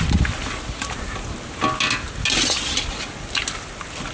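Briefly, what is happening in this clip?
Clinks and knocks of small bowls, a spoon and a plastic basket being handled on a table during food preparation.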